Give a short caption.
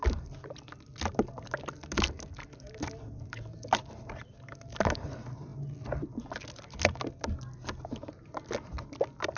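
Hands squeezing and kneading soft wet mud under muddy water in a tub.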